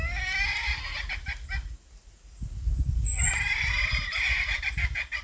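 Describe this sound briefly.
A hen clucking in two quick runs of short rising notes.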